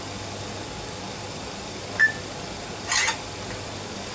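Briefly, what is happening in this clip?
Camera taking a picture in a quiet room.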